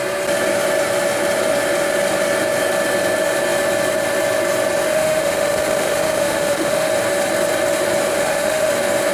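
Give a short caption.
Myford lathe running steadily with its spindle turning at about 640 rpm: an even motor-and-drive hum with a steady whine.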